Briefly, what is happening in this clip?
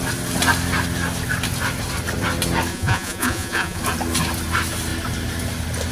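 XL pit bulls panting, with scattered short clicks and crunches of chewing.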